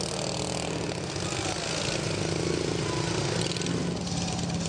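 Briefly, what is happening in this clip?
Several small lawn tractor engines running at once on racing lawn mowers, the engine note swelling and shifting as the machines rev and pass.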